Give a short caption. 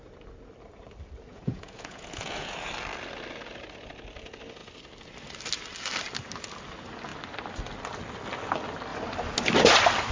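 A car tyre crushing a watermelon.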